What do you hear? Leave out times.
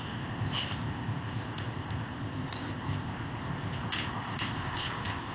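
Plastic Lego bricks clicking and tapping as they are handled, pressed together and set down on a hard tabletop.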